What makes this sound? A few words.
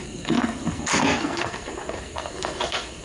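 water tap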